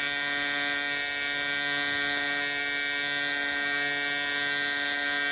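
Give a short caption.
TIG welding arc on 1/8-inch aluminum diamond plate.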